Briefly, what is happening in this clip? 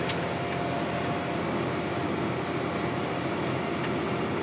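Tractor engine running steadily under load while pulling a corn planter, heard from inside the cab as an even drone with a faint steady higher hum.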